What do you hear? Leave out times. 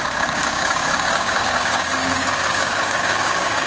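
Scania R580 V8 timber truck engine running steadily to drive its Epsilon Palfinger crane during log loading, with a few sharp knocks.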